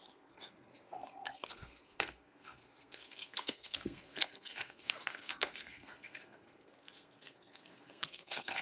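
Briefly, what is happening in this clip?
Trading-card packs and cards being handled: wrappers crinkling and tearing open and cards sliding and clicking against each other, in several separate bursts of rustling.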